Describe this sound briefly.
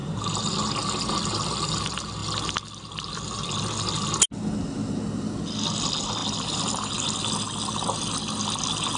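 Water flowing and bubbling as a small pump circulates it through plastic tubing into a tank, over a steady low pump hum.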